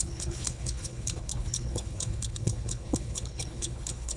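Antique fusee pocket watch movement ticking faintly and evenly, about five ticks a second, its balance running again.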